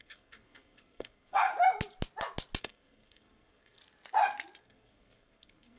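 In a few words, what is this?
dog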